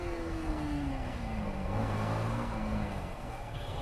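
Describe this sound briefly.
Yamaha 155 cc single-cylinder motorcycle engine running on the road, its pitch rising and falling several times as it revs and shifts, over steady wind and traffic noise.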